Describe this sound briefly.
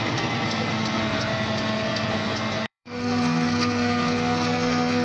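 Claas Jaguar 870 self-propelled forage harvester running under load while chopping maize.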